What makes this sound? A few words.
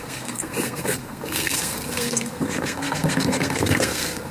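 dog chewing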